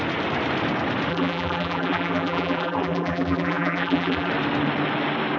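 Machine-gun fire from an attacking aircraft in long, rapid strings over a steady aircraft engine drone. The firing stops about three and a half seconds in and the engine sound carries on.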